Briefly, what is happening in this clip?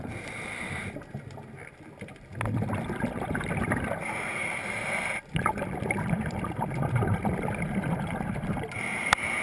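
Scuba diver breathing underwater through a regulator.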